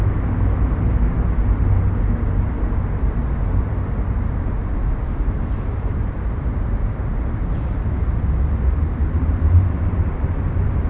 Quelle empty hall 1st floor, Muggenhof/Nürnberg
ambient sounds in the former Quelle distribution center